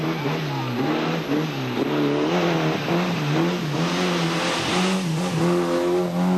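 Racing hatchback's engine revving hard, its pitch climbing and dropping repeatedly as the driver accelerates and lifts between the slalom cones. A louder rush of engine and tyre noise comes about three and a half to four and a half seconds in as the car passes close by.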